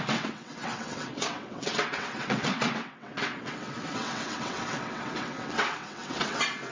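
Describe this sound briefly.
Metal-working factory floor noise: a steady machinery hum with scattered metal knocks, clanks and rubbing as aluminium ladder parts are handled at a welding jig.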